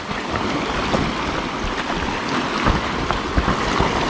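Seawater washing against shore rocks, a steady hiss of water, with wind rumbling on the microphone.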